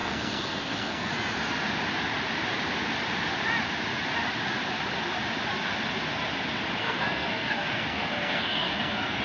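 Waterfall: a steady rush of water falling and flowing over rock.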